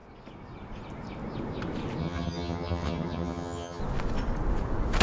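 Outdoor ambience: a steady low noise that grows louder, with faint bird chirps and light footsteps, and one sharp knock about four and a half seconds in.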